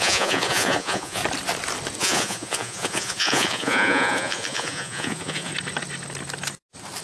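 Footsteps crunching through dry leaf litter and brush on a forest floor, with scattered sharp cracks and rustles. A short pitched sound comes about halfway through, and the audio drops out briefly near the end.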